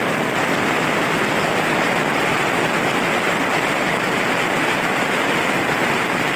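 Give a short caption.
Heavy rainstorm downpour falling on a rocky river and the surrounding forest, a steady dense hiss mixed with the rushing river.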